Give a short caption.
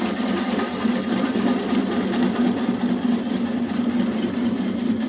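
Bowl gouge cutting the inside of a large wooden bowl spinning on a Oneway 2436 lathe.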